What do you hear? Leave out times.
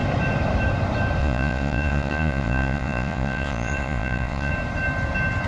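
Autorack freight train rolling past and away: a steady rumble of wheels on rail.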